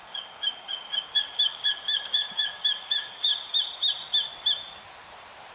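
Japanese sparrowhawk calling: a rapid run of about seventeen short, high kyi-kyi notes, about four a second, starting softer and growing louder over some four seconds.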